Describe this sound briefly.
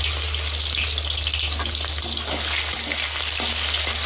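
Chicken pieces sizzling and crackling as they fry in hot oil in a metal kadai.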